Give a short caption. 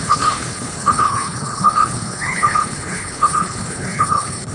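Outdoor bird and insect chorus.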